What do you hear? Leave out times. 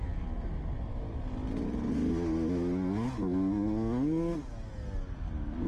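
Sherco 125 enduro motorcycle engine, recorded on board, revving up and dropping back over and over as it is ridden along a dirt trail.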